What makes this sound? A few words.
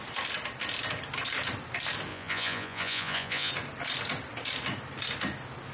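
ratchet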